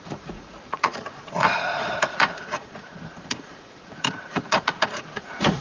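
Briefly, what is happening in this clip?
Irregular metallic clicks and taps of a small wrench turning a screw on a plastic HVAC blend door actuator as the screw is backed out.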